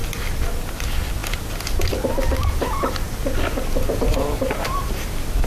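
Paper banknotes being flicked through and counted by hand: a run of short, papery flicks and rustles. About halfway through comes a stretch of faint, choppy calls or chatter.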